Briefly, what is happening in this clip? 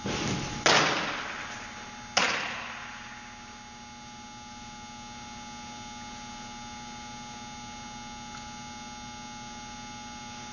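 Fastpitch softball pitches smacking into a catcher's glove: several sharp pops, some in quick pairs, each echoing in a large indoor hall, over a steady electrical hum.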